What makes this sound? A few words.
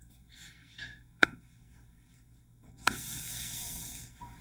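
computer mouse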